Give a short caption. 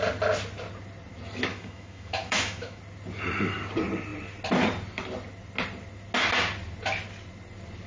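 Sharp hammer knocks and metal taps on a clamped Nissan Sumitomo rear brake caliper, about eight at irregular intervals.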